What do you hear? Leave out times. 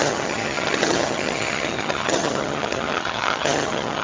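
Many fireworks and firecrackers going off together, a dense, continuous rattle of bangs and crackling.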